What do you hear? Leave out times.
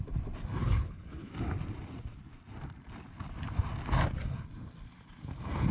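Wind buffeting the camera microphone, rising and falling in gusts, with a couple of sharp clicks.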